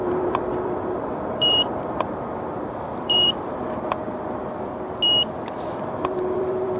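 A battery-powered 200 Ws flash head firing over and over, about every two seconds. Each firing gives a faint click, and about a second later a short high ready beep as it recycles. A steady low hum runs underneath.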